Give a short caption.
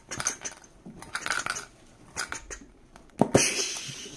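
Hands turning and handling a metal Quick Ball tin: irregular rubbing and scraping of fingers on the tin, with a few sharp clicks.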